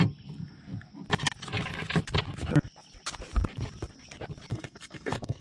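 A screwdriver backing out the Phillips screws of a steel electrical junction box, with the metal box clattering. Irregular clicks, scrapes and knocks, the loudest knock about three seconds in.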